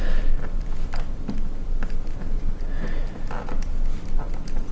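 Scattered light clicks and taps from a computer keyboard and mouse, irregular and a few per second, over faint steady room noise.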